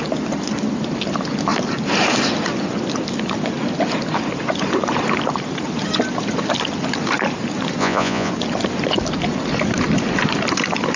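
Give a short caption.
A Doberman licking and chewing leftover raw food scraps off concrete: wet tongue smacks and irregular clicks of teeth.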